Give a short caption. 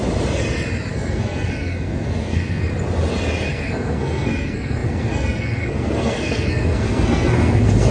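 Double-stack intermodal container train rolling past: a steady rumble of steel wheels on rail with a repeating clatter as the wheelsets pass.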